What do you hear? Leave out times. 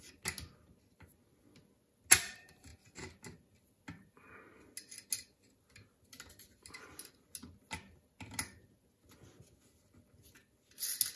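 Clicking and rattling of a 3D-printed plastic motor plate being forced down over the threaded steel rods of a homemade variable capacitor.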